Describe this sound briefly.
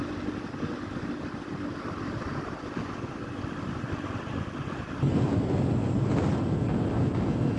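Motorcycle engine running steadily at road speed, with wind and road noise.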